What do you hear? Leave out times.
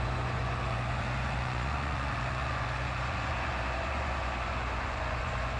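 A New Holland tractor's diesel engine runs steadily with a low drone while its front loader lifts a grapple-load of manure pack.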